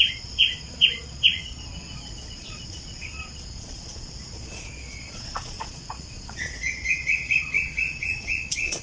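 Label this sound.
rooster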